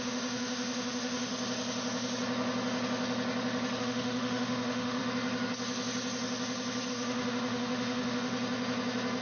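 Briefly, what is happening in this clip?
Gravity-feed spray gun hissing in bursts as it sprays white paint with compressed air.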